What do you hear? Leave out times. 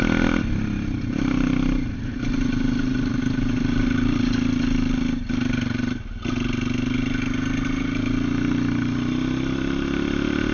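Four-stroke engine of a YX pit bike running under way, its pitch rising and falling with the throttle and gear changes.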